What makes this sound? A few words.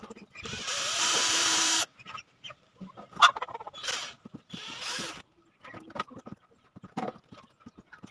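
drill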